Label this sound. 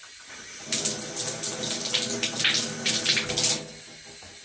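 water tap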